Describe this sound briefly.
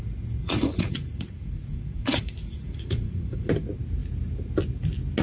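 Workbench handling noise of a Sanicompact macerator toilet being dismantled: a long run of small clicks and scrapes from a screwdriver, hose clamps, rubber hoses and the plastic housing, with a few louder knocks.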